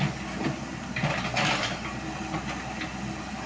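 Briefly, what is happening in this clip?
Komatsu PC78US mini excavator's diesel engine running steadily.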